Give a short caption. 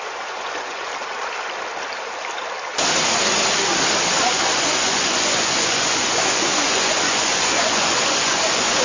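Falling water of a 25 m mountain waterfall rushing steadily.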